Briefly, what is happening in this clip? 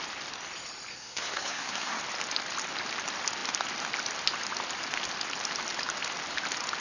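Rain falling as a steady hiss full of small drop clicks.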